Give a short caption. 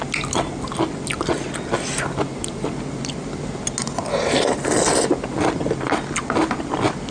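Close-up eating of raw blue swimming crab: crab shell cracking and crunching between the teeth, with chewing and wet mouth sounds, in irregular sharp clicks and cracks and a couple of longer, louder swells.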